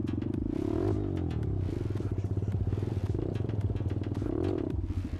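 Pit bike engine running up close, revving up a few times as it rides over a rough, stony dirt track, with clattering knocks from the bike over the bumps.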